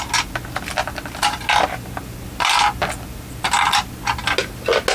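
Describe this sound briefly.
Small hard plastic clicks and clatter at irregular intervals as sewing-machine accessories are handled in and around a white plastic accessory compartment, with a few sharper snaps.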